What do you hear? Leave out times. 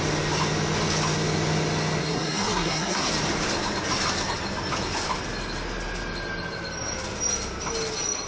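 Cabin sound of a 1996 Nova Bus RTS diesel transit bus under way: a steady engine drone and a thin transmission whine that step and glide with speed, with rattles and knocks from the body.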